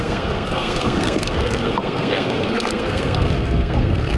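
Wind buffeting the microphone over water sloshing and splashing against a boat's side as a muskie is held in the water and released.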